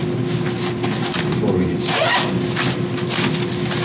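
Someone handling things at a lectern: a few short rustles and scrapes, the loudest a longer zip-like swish about two seconds in, over a steady low room hum.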